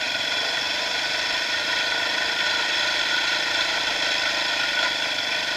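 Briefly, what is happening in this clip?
Dirt bike engine running steadily while riding.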